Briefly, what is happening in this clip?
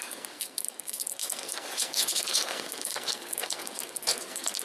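Small fire of dry twigs and sticks crackling.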